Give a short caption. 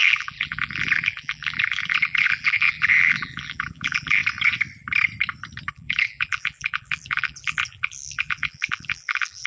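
Recorded swiftlet calls played as a lure through the speakers of a swiftlet house.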